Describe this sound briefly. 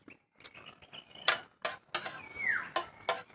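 Metal spoon clinking and scraping against a ceramic plate while eating, in many short separate clicks.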